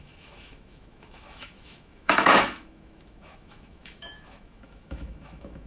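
Kitchen utensils handled on a countertop: one sharp clatter about two seconds in, then a light metallic clink with a brief ring about two seconds later, amid soft handling noise.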